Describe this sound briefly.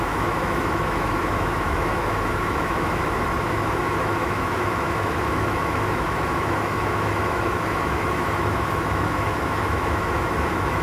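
Lagun FTV-2 CNC milling machine running with its spindle turning: a steady mechanical hum carrying a steady whine.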